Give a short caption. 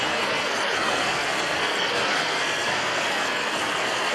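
Rough sea with breaking waves, a loud, steady, dense rush of water noise.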